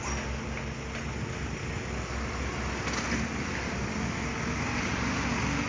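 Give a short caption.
Road traffic passing close by: light diesel trucks and motorcycles driving past one after another, their engines and tyres making a steady, continuous rumble, with a few short clicks over it.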